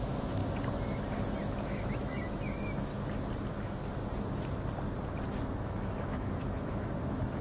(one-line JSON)
{"title": "Berlin, Plänterwald, Spree - river Spree ambience", "date": "2020-03-21 17:00:00", "description": "place revisited at spring break, a rather cold and windy day.\n(SD702, Audio Technica BP4025)", "latitude": "52.49", "longitude": "13.49", "altitude": "23", "timezone": "Europe/Berlin"}